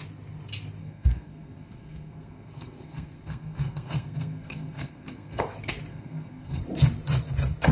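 Kitchen knife cutting the rind off a pineapple on a cutting board: irregular crunchy cuts and knocks of the blade and fruit against the board, with a heavy thump about a second in and a quicker run of strokes near the end.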